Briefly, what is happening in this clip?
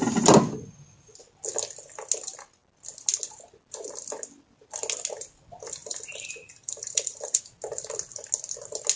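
A metal kettle on a wood fire knocked and clanked while being handled.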